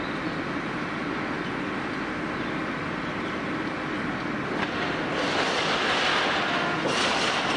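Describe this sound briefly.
Rail-handling gantry crane lowering long steel rails.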